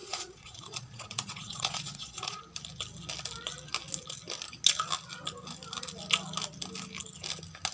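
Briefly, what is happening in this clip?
Close-up crunching of a mouthful of dry roasted rice being chewed, a run of sharp, irregular crackles.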